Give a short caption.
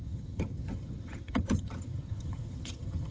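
Centre-console armrest lid of a 2020 Ford Fusion SE being handled: a few light clicks and rubbing sounds.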